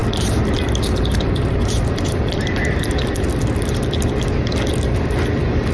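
Pet skunk chewing and licking a chunk of watermelon: a dense, irregular run of small wet clicks and smacks.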